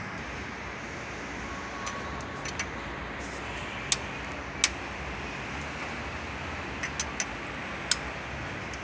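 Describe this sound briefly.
Sharp metallic clinks of hand tools on the engine's valvetrain as the cylinder head of a Honda Integra is being dismantled, a dozen or so scattered through, over steady traffic noise.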